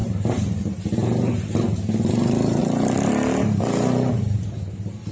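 A motor vehicle's engine running loud and close, its pitch rising and falling as it is revved, then easing off about four seconds in.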